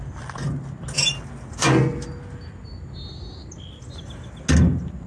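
Two loud metal clunks about three seconds apart, with lighter clicks just before the first: a storage compartment door and latch on an antique International Harvester R190 fire truck being worked open. Faint bird chirps in the background.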